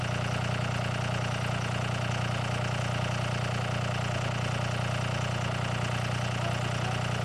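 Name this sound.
diesel engine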